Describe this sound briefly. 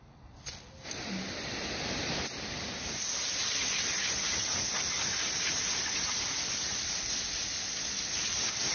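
Jet of water from a hose spraying onto a crystal-covered car grille and the turf around it, a steady hiss of spray.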